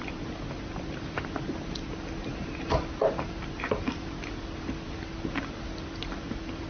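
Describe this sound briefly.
A person chewing a bite of brown-rice-flour sweet-pumpkin bread.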